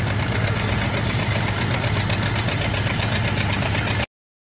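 Antique farm tractor engines running steadily with a regular beat. The sound cuts off abruptly about four seconds in.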